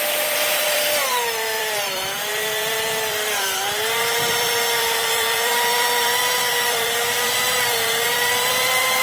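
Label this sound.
thickness planer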